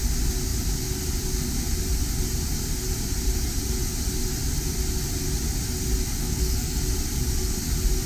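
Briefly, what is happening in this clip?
Laser engraver running a job on a glass held in its rotary attachment.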